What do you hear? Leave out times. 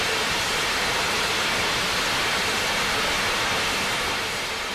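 Steam locomotive letting off steam.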